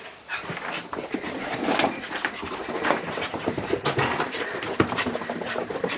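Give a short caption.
A corgi panting hard, out of breath from running zoomies, with many short knocks and scuffles through the panting.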